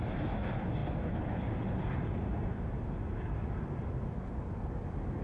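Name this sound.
jet aircraft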